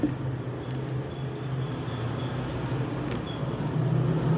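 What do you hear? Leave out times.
Steady background hum and noise with a low drone, like a running machine or distant traffic.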